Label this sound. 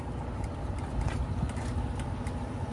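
metal clinks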